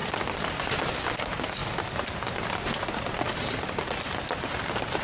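Scattered drips tapping on a tarp shelter, irregular sharp ticks over a faint hiss, with a steady high-pitched insect drone behind them and a few short high chirps at the very start.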